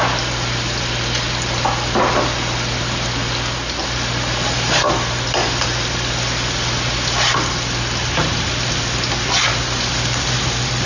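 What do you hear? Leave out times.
Sausage frying slowly in a little oil in a frying pan, a steady low sizzle, with a utensil scraping and stirring it in the pan now and then.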